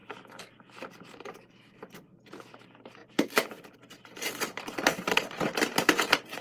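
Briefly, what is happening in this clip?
Cardboard packaging of a trading-card pin box being torn open and handled.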